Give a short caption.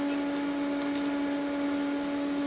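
A steady electrical hum at a few hundred hertz with fainter overtones above it, holding one pitch, with a few faint light clicks.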